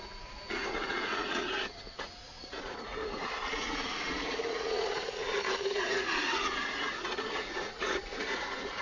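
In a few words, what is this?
dental float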